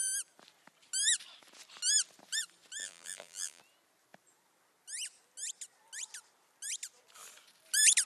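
A whippet puppy's short, high-pitched yelps in quick runs of several a second, the loudest near the end.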